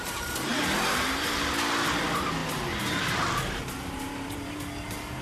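Car engine revving up and down while the tires skid and squeal for a few seconds. The engine then settles into a steady note near the end.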